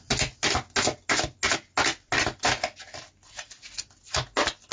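A deck of divination cards being shuffled by hand: a quick run of crisp card slaps, about four a second, with a brief lull about three seconds in before they resume.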